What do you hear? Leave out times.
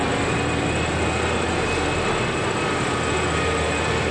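Liebherr R976 crawler excavator working: its diesel engine runs steadily under load with a high hydraulic whine, while the bucket digs through broken rock and dumps it into a dump truck's steel bed with rattling and clattering of stone.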